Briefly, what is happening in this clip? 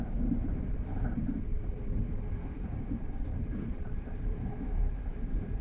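Passenger train running at speed, heard from inside the carriage: a steady rumble of wheels on the track.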